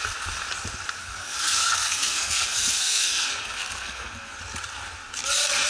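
Ice hockey skate blades scraping across the ice, one long scrape about one and a half seconds in and another near the end, with a few faint knocks.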